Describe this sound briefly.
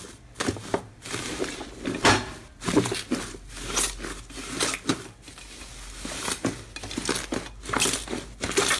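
Aluminium foil crinkling and crackling as hands press and squeeze it over yellow slime.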